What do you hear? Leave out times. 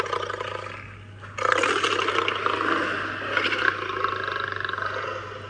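Lion roaring: three long, rough roars.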